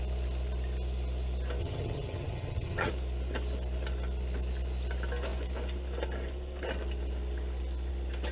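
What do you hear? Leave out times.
An engine running steadily at idle, with scattered light knocks and clatter over it.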